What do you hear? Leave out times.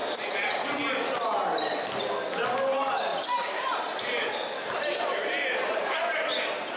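A basketball bouncing again and again on a hard concrete court floor, under the chatter and shouts of many voices, echoing in a large hall.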